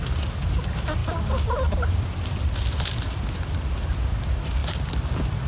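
Hens clucking softly in a short run of low calls about one and a half seconds in. Brief scratchy rustles follow as they scratch through soil and dry plant stalks.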